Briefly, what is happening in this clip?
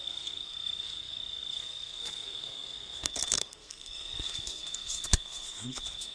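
Steady high-pitched trill of night insects.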